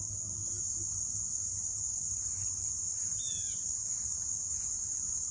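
Steady, high-pitched chorus of field insects, unbroken throughout, with a faint short chirp about three and a half seconds in.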